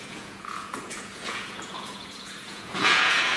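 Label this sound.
cattle shed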